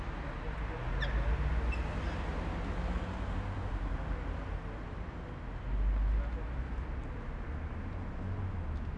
Waiting for a police siren, but there were none.